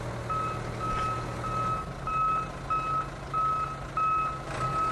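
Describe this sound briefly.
Tractor engine running steadily.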